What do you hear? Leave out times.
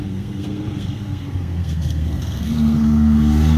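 Cars accelerating one after another through a wet corner. The engine pitch climbs, drops back at each gear change, and climbs again, over a steady hiss of tyres on wet asphalt.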